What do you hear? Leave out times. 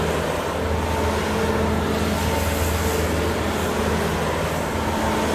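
Bobcat skid-steer loader's diesel engine running steadily at an even pitch as the machine tips and pivots on two wheels.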